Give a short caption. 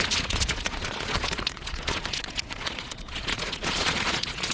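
Steady, dense crackling and rustling of a plastic bag of nuts being handled while walking.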